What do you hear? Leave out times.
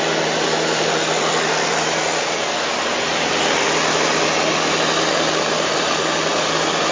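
Steady, loud drone of a 1960s four-seat high-wing airplane's piston engine and propeller, with rushing air, heard inside the cabin in flight.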